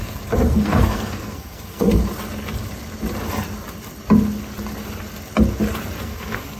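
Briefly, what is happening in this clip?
Wooden spoon stirring a thick chickpea curry in a stainless steel pan.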